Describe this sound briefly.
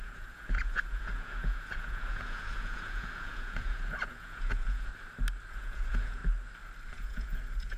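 Downhill mountain bike descending a rough dirt trail, heard from a helmet-mounted camera: a steady rush of wind and rolling rumble, with frequent knocks and rattles as the bike hits roots and rocks, a few of them loud jolts.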